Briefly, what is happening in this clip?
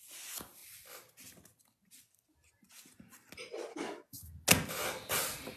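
Handling noise.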